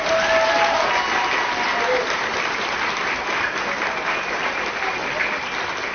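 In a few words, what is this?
applause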